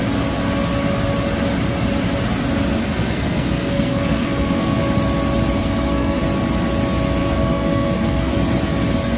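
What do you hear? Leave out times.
Street sweeper truck working: its engine running.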